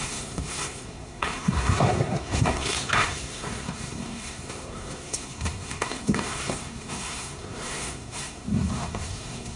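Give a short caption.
Hands crushing and crumbling a crunchy baked baking-soda bundt: irregular soft crunches and crackles as chunks break apart, with crumbs and powder falling.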